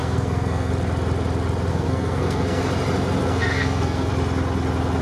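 A vehicle engine running at a steady, unchanging speed, with its low hum holding constant throughout.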